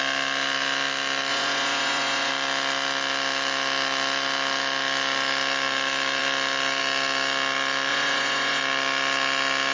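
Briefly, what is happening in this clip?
Portable fire pump's engine run hard under throttle.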